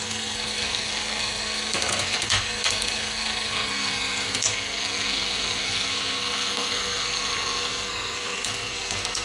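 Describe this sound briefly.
A revolving K'nex ball machine running: its plastic gears whir steadily as the structure turns.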